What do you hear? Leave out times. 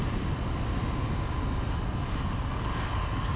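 Honda Twister 250's single-cylinder engine running steadily while the motorcycle is ridden along, with wind noise over the microphone.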